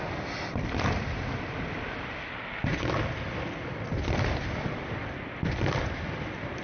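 Aerial firework shells exploding during a fireworks display: five booms, irregularly spaced one to two seconds apart, each followed by a lingering echo.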